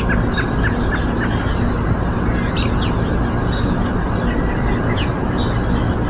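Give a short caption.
Birds chirping.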